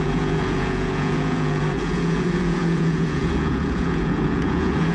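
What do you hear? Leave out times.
Race car's engine running hard at speed, heard from inside the cockpit, its note rising and falling again and again as the throttle opens and lifts.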